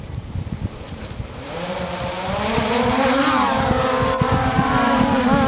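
Small quadcopter drone's propellers spinning up for takeoff: a buzzing whine that rises in pitch about one and a half seconds in, then holds steady as it hovers and flies off. Wind buffets the microphone throughout.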